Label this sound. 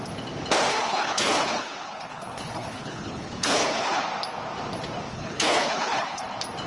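pistol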